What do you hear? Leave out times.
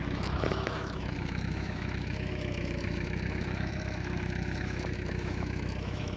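Tractor engine running steadily while ploughing, its tone slowly sweeping up and down as the tractor moves; a few light clicks.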